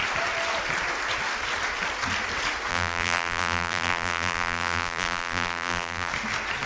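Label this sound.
crowd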